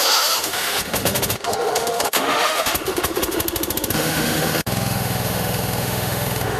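Small garden tractor engines cranked by the starter. One catches and picks up into an even firing rhythm, and after a cut another runs steadily at idle.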